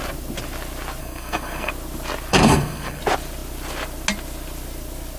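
A vehicle door slammed shut about two and a half seconds in, followed by two lighter knocks.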